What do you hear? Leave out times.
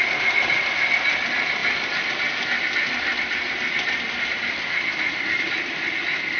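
Model trains running on the layout's track: a steady mechanical running noise of wheels and motors.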